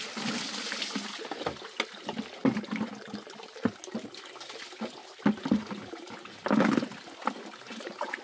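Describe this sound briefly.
Water trickling from a bamboo spout into a large jar, with repeated splashing as water is scooped out with a plastic scoop and poured out.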